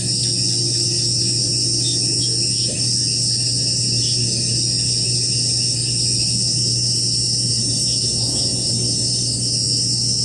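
A steady, high-pitched chorus of crickets and other night insects over a low steady hum. A voice starts speaking quietly near the end.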